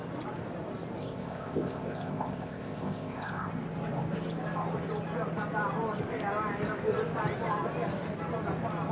Saint - Aubin - Dupuy, Toulouse, France - Outdoor maket of Saint Aubin
Outdoor maket of Saint Aubin
Dan Rob captation : 18 04 2021
18 April, 10:00